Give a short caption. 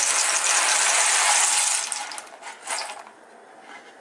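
Dry macaroni poured from a cardboard box into a pot of boiling water.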